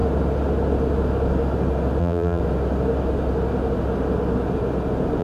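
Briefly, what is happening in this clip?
Steady road and engine noise heard inside a moving car.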